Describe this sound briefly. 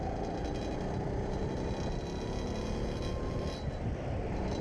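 Go-kart engine heard from on board, running hard, its pitch dipping and rising again and again as the kart slows for corners and speeds up out of them, over a steady rumble and rush of air.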